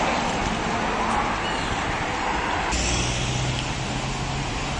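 Night street ambience with road traffic going by. The sound changes abruptly about three seconds in, and a low steady engine hum then runs for about two seconds.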